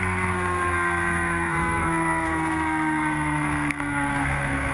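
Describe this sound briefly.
Motorcycle engine heard up close from an onboard camera.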